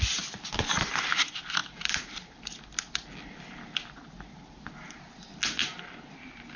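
Cardstock and photo mats being handled on a tabletop layout: soft paper rustling and sliding with scattered sharp taps and clicks, the sharpest two close together about five seconds in. Near the end, hands press the mounted photo flat onto the page.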